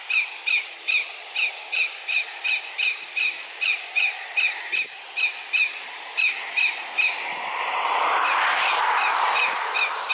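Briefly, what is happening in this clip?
Greater yellowlegs alarm call.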